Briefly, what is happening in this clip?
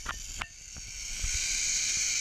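Zip-line trolley pulleys running along the steel cable.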